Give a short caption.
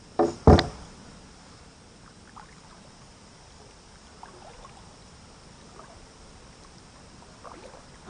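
Kayak knocks and paddling.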